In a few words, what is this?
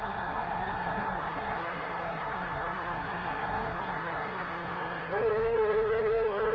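belt sander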